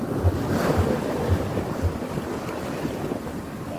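Small sea waves breaking and washing up a sandy beach and over rocks at the water's edge, with one wave splashing close by about a second in. Wind gusts thump on the microphone throughout.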